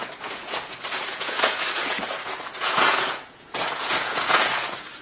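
White tissue paper crinkling and rustling as a gift is unwrapped by hand, with a brief pause a little past halfway.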